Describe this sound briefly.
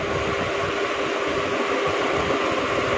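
Steady rushing noise with a constant low hum from an electric fan, its airflow rumbling on the microphone.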